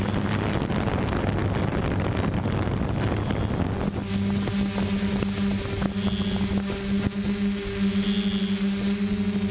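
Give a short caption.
Multirotor drone's motors and propellers humming steadily, heard from the drone itself, with wind noise on the microphone.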